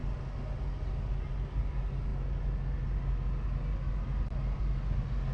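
Tractor diesel engine idling steadily, a low even hum with no change in engine speed.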